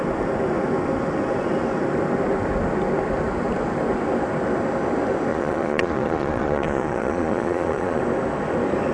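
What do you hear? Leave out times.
Steady hum and hiss of room noise, with a few faint steady tones and no distinct events.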